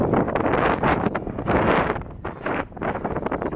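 Wind buffeting the microphone of a camera on a moving bicycle, in loud, irregular gusts.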